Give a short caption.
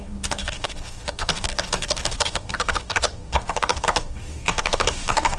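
Typing on an IQUNIX L80 Formula mechanical keyboard.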